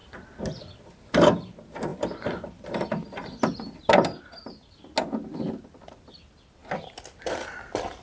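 Irregular clicks and knocks of hand tools and parts being handled during work on a VW T4's front grille, with two sharper knocks about one and a half and four seconds in.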